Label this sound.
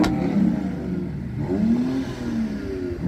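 car exhaust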